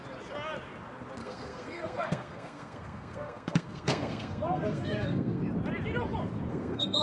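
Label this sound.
players' voices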